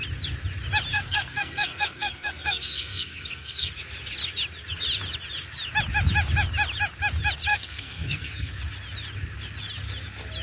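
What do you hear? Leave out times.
Young chicks peeping continuously.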